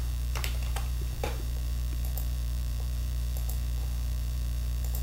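A few computer keyboard keystrokes in the first second and a half, as a drug name is typed into a search box, over a steady low electrical hum.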